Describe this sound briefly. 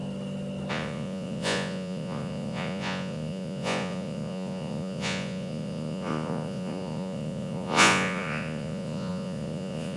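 Irregular clicks and knocks from an ergonomic office chair's plastic frame and headrest parts being handled and fitted during hand assembly, over a steady low hum.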